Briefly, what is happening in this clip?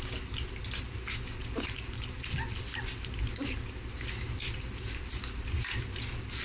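Three-week-old German Shepherd puppies lapping goat milk from a shallow tray: irregular wet clicks and smacks of several small tongues, with a low steady hum underneath.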